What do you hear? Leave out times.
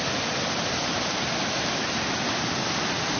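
Tahquamenon Lower Falls: whitewater rushing over a wide, low rock ledge, a steady, unbroken noise.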